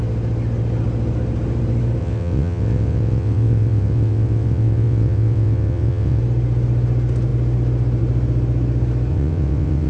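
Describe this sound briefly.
Bus engine and road noise heard from inside the cab while driving, a steady low drone.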